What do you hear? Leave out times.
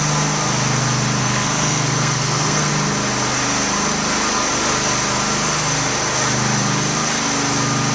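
Propane-powered floor burnisher's small gasoline-style engine running steadily while it buffs the floor, with a steady high whine above the engine note. The engine's pitch wavers slightly.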